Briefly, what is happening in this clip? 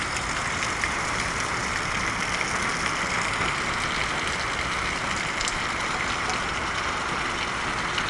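Steady rain falling during a thunderstorm, an even hiss throughout.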